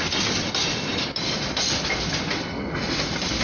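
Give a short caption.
Freight train's open-top gondola wagons rolling past close by, steel wheels clattering on the rails with a steady rumble and frequent irregular knocks.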